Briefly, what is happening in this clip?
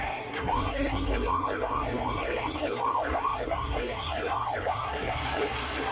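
An emergency-vehicle siren in fast yelp mode.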